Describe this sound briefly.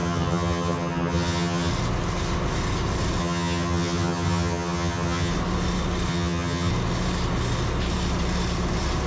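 Steady, constant drone of running machinery in a ship's engine room, with a low hum and a faint steady tone above it.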